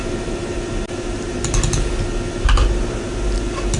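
Computer keyboard keystrokes while editing code: a quick run of several key presses, then one louder keystroke about a second later.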